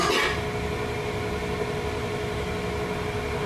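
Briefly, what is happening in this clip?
Silicone spatula spreading cooked spaghetti in a baking pan.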